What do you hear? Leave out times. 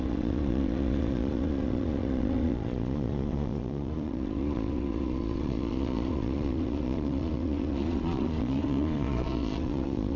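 Off-road vehicle engine running under load, its revs rising and falling again and again.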